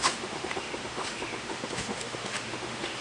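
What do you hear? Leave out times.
Birds calling in the background while camp gear is handled.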